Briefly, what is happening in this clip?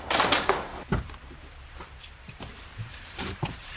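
Car door and cabin sounds as a person gets into a car.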